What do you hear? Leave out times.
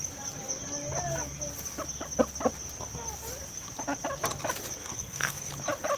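Chickens clucking faintly on and off, over a steady high-pitched tone, with a few sharp clicks.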